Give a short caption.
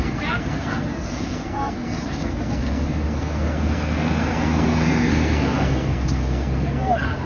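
A motor vehicle's engine running nearby.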